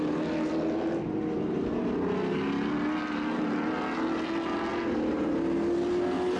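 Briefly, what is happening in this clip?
Sportsman stock car engines racing on a short oval, the engine note climbing and falling over and over as the cars power down the straights and lift for the turns.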